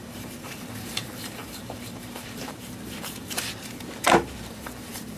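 Hands flipping through a stack of basketball trading cards, the card stock rustling and sliding faintly. A single sharp click comes about four seconds in.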